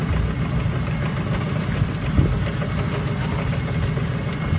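Viking Access H10 slide gate operator running, driving a long slide gate closed: a steady low drone and rumble. A sharp click comes right at the end.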